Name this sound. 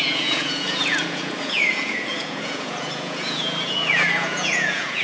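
animal call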